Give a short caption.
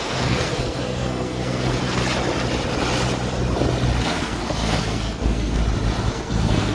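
Water rushing and splashing along the hull of a moving boat at the bow.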